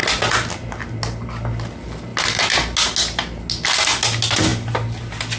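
Thin clear plastic clamshell food container being pried open: its lid crackles and snaps in several quick clusters of clicks as the fingers work it loose.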